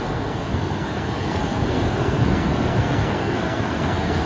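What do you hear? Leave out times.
Small surf breaking and washing up a sandy beach in a steady wash.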